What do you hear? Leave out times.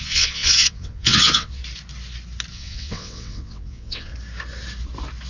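Hand tools working on metal: a screwdriver and nut driver turning worm-gear hose clamps on a transmission cooler line.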